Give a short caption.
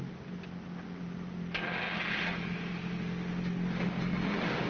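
A car engine running steadily.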